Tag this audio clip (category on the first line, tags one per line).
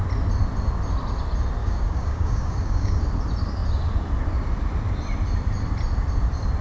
Soundscapes > Nature
meadow
soundscape
natural-soundscape
raspberry-pi
field-recording
alice-holt-forest
nature
phenological-recording